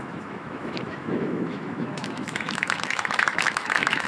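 Open-air outdoor noise with faint distant shouts, then spectators clapping from about halfway through, a small crowd's scattered applause.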